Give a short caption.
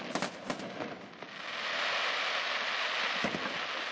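Aerial firework display: shells bursting in rapid, overlapping bangs over continuous crackle.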